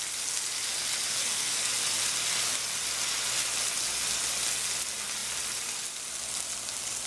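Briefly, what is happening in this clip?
Beef steaks frying in hot oil in a nonstick frying pan: a steady, high sizzling hiss.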